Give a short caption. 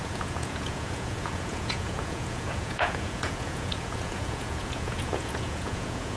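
Cat eating raw food and kibble off a platter: quiet chewing with scattered sharp crunches and clicks.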